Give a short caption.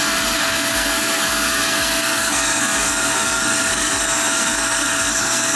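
RevAir reverse-air hair dryer's suction motor, set to 5 of its 7 settings, spinning up and running with a steady whine over a rush of air.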